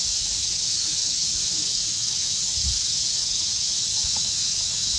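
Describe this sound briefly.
Steady high-pitched drone of insects in the forest canopy.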